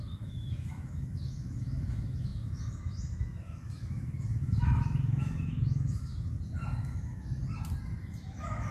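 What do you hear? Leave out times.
Scattered bird chirps over a steady low rumble.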